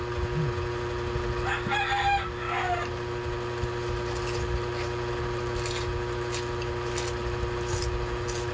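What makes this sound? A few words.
rooster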